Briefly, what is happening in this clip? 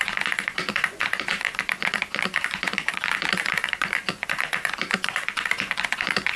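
Fast typing on an Ajazz AK820 Pro mechanical keyboard with Ajazz Moon linear switches and stock keycaps: a dense, even clatter of keystrokes. For about the first two-thirds the board is stock; after a brief gap it carries hand-lubed switches and a two-layer tape mod.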